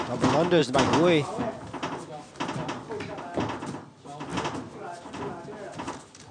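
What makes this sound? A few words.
voices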